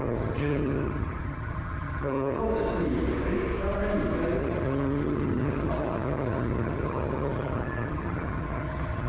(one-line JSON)
{"title": "TAIPEI FINE ARTS MUSEUM, Zhongshan District - sounds of the space", "date": "2014-01-20 11:56:00", "description": "environmental sounds of the Exhibition space, Aircraft traveling through, Binaural recordings, Zoom H4n + Soundman OKM II", "latitude": "25.07", "longitude": "121.52", "timezone": "Asia/Taipei"}